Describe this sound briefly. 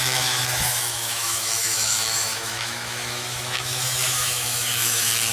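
DeWalt random orbital sander running steadily with its motor hum, the sanding pad rubbing against the sole and toes of a bare foot.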